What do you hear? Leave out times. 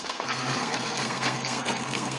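Small belt-driven toy rock tumbler running with sand and rusty nuts and bolts in its drum: a steady motor hum under a fast patter of small clicks as the load tumbles.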